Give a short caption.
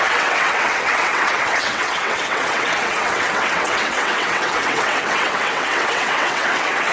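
Audience applauding: a dense, steady round of clapping.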